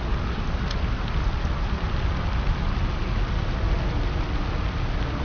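Steady wind rumble and hiss on the microphone, with one sharp click about half a second in.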